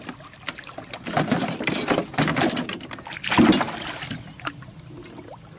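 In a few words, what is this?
fish splashing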